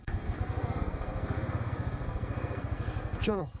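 Royal Enfield Thunderbird's single-cylinder engine running with an even, rapid thump as the motorcycle pulls away from a standstill. A short click comes just before the engine sound rises.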